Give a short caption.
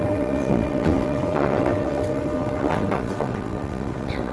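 Electric commuter train slowing into a station, heard from on board.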